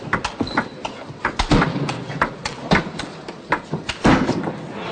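Table tennis rally: the celluloid ball knocks off the rubber bats and the table in a quick, irregular run of sharp clicks. Crowd noise rises near the end as the point finishes.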